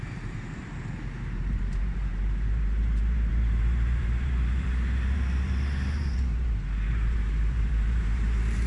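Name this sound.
car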